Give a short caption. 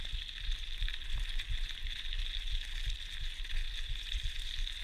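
Mountain bike rolling along a gravel track strewn with fallen leaves: a steady crackling hiss from the tyres on grit and leaves over a constant low rumble, with occasional small knocks as the bike goes over bumps.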